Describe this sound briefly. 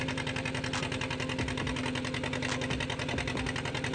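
Fishing boat's engine running steadily at an even speed, a constant low drone with a fast, regular chug.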